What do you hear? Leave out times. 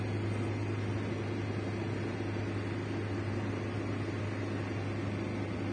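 Steady low drone of a vehicle's engine and tyres heard from inside the cabin while cruising at highway speed.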